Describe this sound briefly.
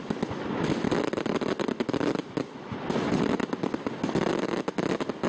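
Aerial fireworks display: a dense, continuous run of bangs and crackling shell bursts, swelling and easing in loudness.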